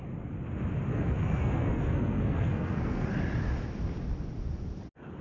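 Surf washing around a wader in the shallows, with wind buffeting the microphone: a loud, steady rush. It drops out for an instant just after the start and again about four and a half seconds in.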